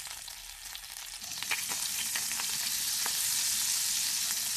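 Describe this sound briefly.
Chicken thighs sizzling in hot oil in a frying pan, a steady hiss with occasional utensil scrapes.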